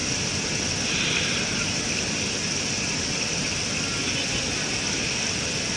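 Steady drone of insects in the bush, over a background hiss. Near the end a honking bird call starts.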